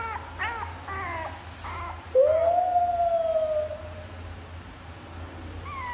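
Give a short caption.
Young puppy howling: a string of short rising-and-falling yelps.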